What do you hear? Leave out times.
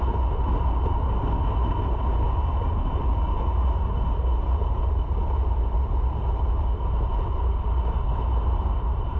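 Motorcycle riding at a steady speed: a heavy wind rumble on the microphone with a steady engine drone underneath.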